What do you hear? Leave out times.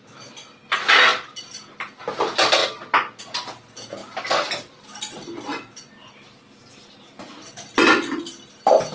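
Kitchen utensils and containers clinking and clattering as they are handled on a counter: irregular knocks.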